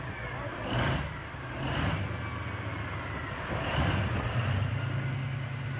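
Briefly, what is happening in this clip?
A Mitsubishi S16R 16-cylinder V diesel engine running with a steady low drone and a high whine over it. After a long steady stretch.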